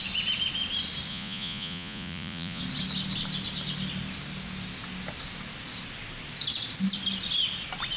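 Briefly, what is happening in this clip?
Many small birds chirping and twittering in short calls and trills over a faint outdoor ambience.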